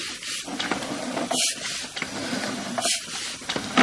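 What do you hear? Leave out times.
Sewer inspection camera and its push cable being pulled back through the line: a few light clicks and knocks over a steady hiss.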